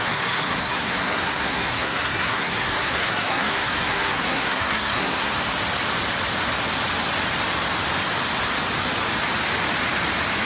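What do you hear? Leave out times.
Flash-flood torrent rushing down a street: a steady, unbroken rushing of fast floodwater.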